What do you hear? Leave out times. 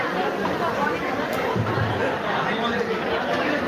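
Audience chatter: many people talking at once in a packed hall, a steady babble of overlapping voices.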